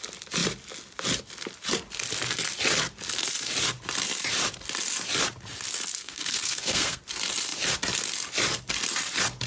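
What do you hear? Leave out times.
Hands squeezing and kneading thick white slime, giving soft, scattered sticky pops and crackles.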